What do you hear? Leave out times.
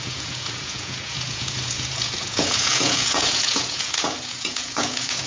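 Chopped onions frying in hot oil in a stone-coated kadai.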